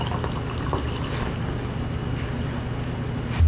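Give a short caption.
Coffee poured from a glass carafe into a stainless steel mug: a steady stream of liquid filling the mug, over a low steady hum.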